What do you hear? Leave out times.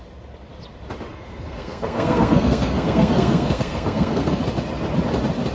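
JR Shikoku 2700 series diesel express train passing close by.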